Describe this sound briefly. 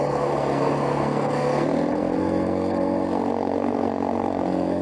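Quad bike (ATV) engine running under load while towing a train of sleds through snow.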